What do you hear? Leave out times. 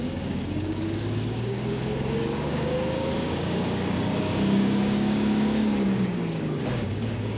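A 1963 Chevy C10's 235 straight-six engine, heard from inside the cab, accelerating hard on a quarter-mile run while a sticking parking brake drags.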